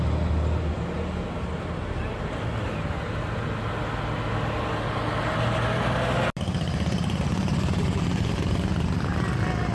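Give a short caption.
Engines of WWII-era military vehicles driving slowly past close by, one after another.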